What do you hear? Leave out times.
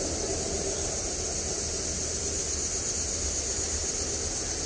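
Steady outdoor ambience: a continuous high drone of insects over a low wind rumble on the microphone.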